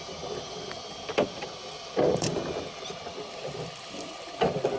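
Several sharp knocks and clicks from fishing tackle being handled on a small boat, the loudest about two and a half seconds in, over a quiet steady background.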